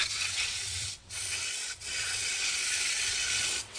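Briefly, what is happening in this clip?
Aerosol brake cleaner sprayed onto a motorcycle's rear brake caliper, a faint hiss in about four bursts with short breaks between them.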